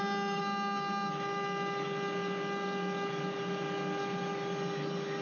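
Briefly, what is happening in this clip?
Small CNC engraving machine's spindle running at speed while its fine bit carves a relief into a wooden board: a steady whine with a ladder of overtones over a lower rumble, unchanging throughout.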